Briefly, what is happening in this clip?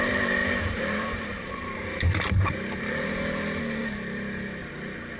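Can-Am Renegade 800 ATV's V-twin engine revving up and falling back again and again as it is ridden over a rough trail, with several sharp knocks along the way.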